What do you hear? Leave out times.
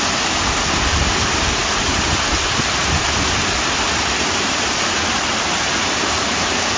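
Artificial waterfall pouring down tiers of man-made rock into a pool: a steady, even rush of falling and splashing water.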